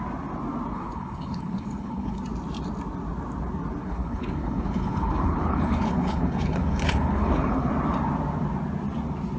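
Road traffic passing on a busy main road, heard from inside a parked car: a steady low rumble with vehicles swelling past, loudest around five and a half to seven and a half seconds in.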